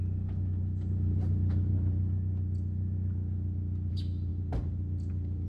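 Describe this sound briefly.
Toyota pickup truck's engine idling with a steady low hum.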